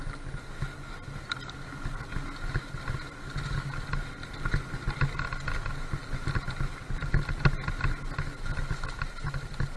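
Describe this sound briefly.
Mountain bike rolling over a rough forest dirt track: a steady low rumble and rattle of tyres and frame.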